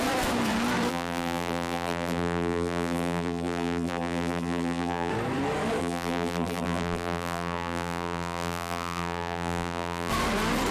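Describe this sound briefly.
Car engine revving up and down over and over while its tyres squeal and skid through a drift.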